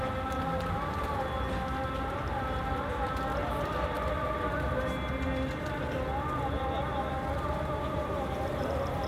Pigeons and Adhan near Mosque
pigeons and Adhan in front of a Mosque in Istanbul